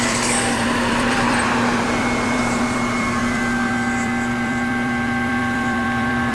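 A steady low hum over a constant rumbling noise, with a few faint held tones in the middle.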